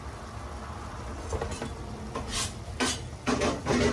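Clam adobo simmering in a stainless steel pan on a gas burner, a faint steady bubble, then from about a second and a half in a series of sharp metallic clinks and knocks, like pots and utensils, the loudest a few strokes in the last second and a half.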